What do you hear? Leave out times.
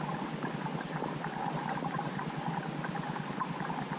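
Underwater ambience heard through a submerged camera: a steady muffled rumble with frequent small, irregular clicks and pops.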